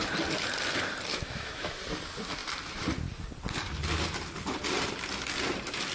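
Gift wrapping paper crinkling and tearing as a present is ripped open by hand, in an irregular run of rustles and sharp crackles.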